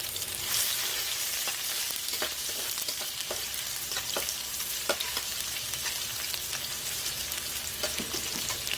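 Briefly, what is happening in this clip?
Sliced onions and green chillies frying in oil in a wok: a steady sizzle with scattered pops and crackles.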